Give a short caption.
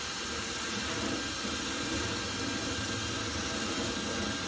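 Steady rush of air from the running clothes dryer blowing out through the vent.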